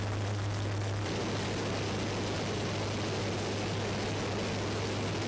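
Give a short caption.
V-22 Osprey tiltrotor's turboshaft engines and proprotors running: a steady, loud drone with a strong low hum.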